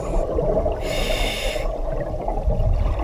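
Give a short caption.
Scuba diver breathing through a regulator underwater.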